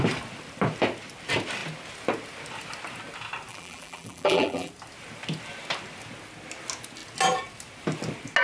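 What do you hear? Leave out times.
Glazed ceramic cups on a ceramic tray clinking and knocking as they are handled and set into a cast-iron Dutch oven.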